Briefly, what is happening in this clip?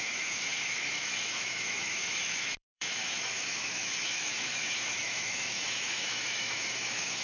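Automatic cartoning machine running steadily.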